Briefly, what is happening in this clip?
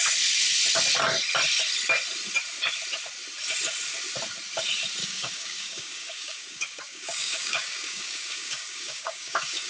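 A flat metal spatula stirring and scraping grated squash around a hot metal kadai, with many short scrapes and clicks against the pan.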